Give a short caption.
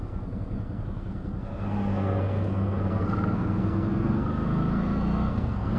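Suzuki V-Strom 650's 645 cc V-twin engine pulling through the gears under way, heard from inside the rider's helmet.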